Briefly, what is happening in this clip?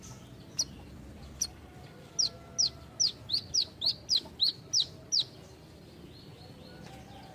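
Male brown-throated sunbird (kolibri kelapa) singing.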